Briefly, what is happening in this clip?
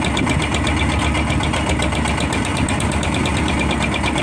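Fishing boat's small inboard engine running steadily at low throttle, a rapid even beat, with wind and sea noise underneath.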